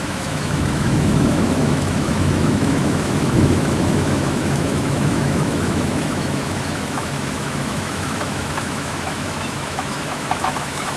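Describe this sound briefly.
Heavy rain falling steadily in a thunderstorm.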